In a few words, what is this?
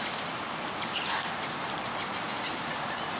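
songbird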